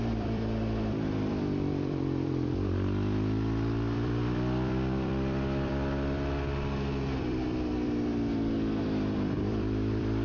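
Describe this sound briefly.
Yamaha Raptor 700 quad's single-cylinder four-stroke engine pulling under acceleration through the gears.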